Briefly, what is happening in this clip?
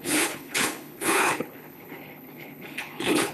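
A person eating noodle soup.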